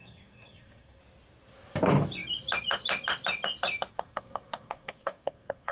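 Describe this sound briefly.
Wooden parts of a turned cedar birdhouse knocking together: a thump.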